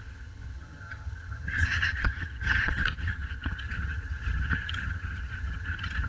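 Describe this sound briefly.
Skate skis swishing stroke after stroke over groomed snow, with ski poles clicking as they plant and wind rumbling on the camera microphone.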